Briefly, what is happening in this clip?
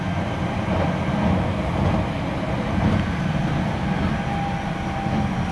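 Running sound inside a Keisei new AE series electric train car: a steady low rumble of the wheels on the track.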